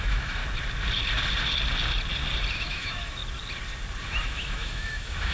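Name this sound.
wind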